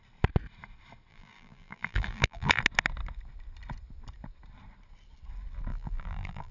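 Handling noise on a body-worn action camera: sharp knocks and clicks of harness gear and a carabiner, clustered about two to three seconds in, with low rumbling bumps against the microphone.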